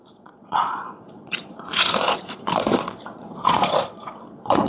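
Crispy fried pork skin being bitten and chewed close to the microphone: four sharp crunches about a second apart.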